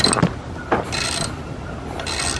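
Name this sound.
ratchet wrench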